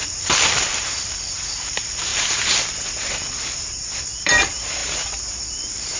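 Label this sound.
chopping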